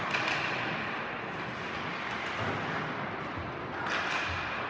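Ice hockey game in a rink during play: a sharp knock about a third of a second in and two bursts of scraping hiss, at the start and about four seconds in, over steady arena noise.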